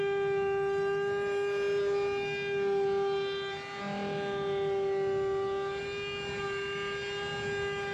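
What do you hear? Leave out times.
Wood router with a bearing-guided flush-trim bit running at full speed, trimming plywood flush to a template: a loud, steady whine at one pitch.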